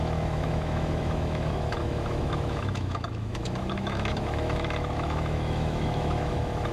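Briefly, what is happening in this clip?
Polaris RZR 570 side-by-side's single-cylinder engine running while driving a bumpy dirt trail, with occasional knocks and rattles from the machine.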